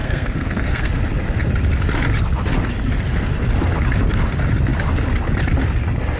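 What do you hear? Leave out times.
Mountain bike riding down a dirt trail: wind buffeting the camera microphone over tyre noise, with scattered clicks and rattles from the bike.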